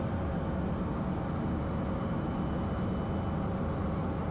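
Small plane's engine running steadily in flight, heard from inside the cabin as a loud, even low drone.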